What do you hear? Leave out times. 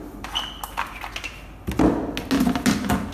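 IKEA Samla clear plastic storage boxes being handled and set down, giving hollow plastic knocks and clatter in several short bursts with pauses between.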